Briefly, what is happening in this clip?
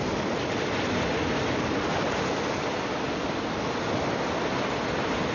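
Small Gulf of Mexico waves breaking and washing up a sandy beach: a steady surf wash.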